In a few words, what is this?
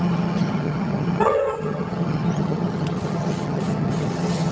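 electric train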